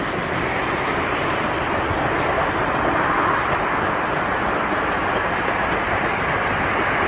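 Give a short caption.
Steam-hauled passenger train running: the steam locomotive working and the coaches rolling over the rails, a steady rumble.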